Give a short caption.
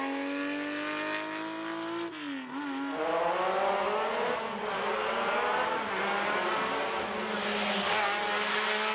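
Historic rally car engine revving hard up a hillside stage, its pitch repeatedly climbing and dropping with gear changes and lifts for the hairpins.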